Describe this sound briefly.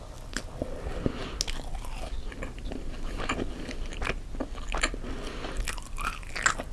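Close-miked chewing and biting of a marbled cookie brownie, with many small wet mouth clicks.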